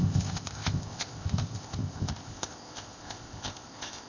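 Hoofbeats of a horse moving across sand footing: dull low thuds, stronger in the first half and fading after about two and a half seconds as the horse moves away.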